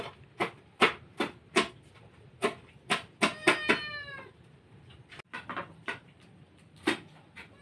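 A cat meowing once, about three and a half seconds in, over a run of sharp knocks that come two or three a second for stretches.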